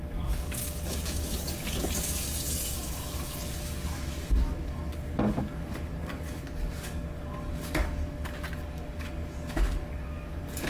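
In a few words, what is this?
water tap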